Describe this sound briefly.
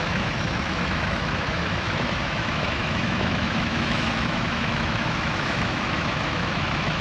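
Lorry engines running steadily as vintage trucks move around the show ring.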